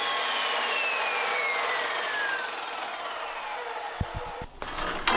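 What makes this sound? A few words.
chop saw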